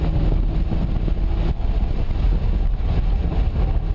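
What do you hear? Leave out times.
Mazda RX-7's turbocharged rotary engine pulling hard, heard from inside the cabin on track.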